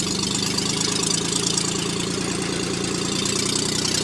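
Motorcycle engine running steadily at low speed, heard from the rider's seat.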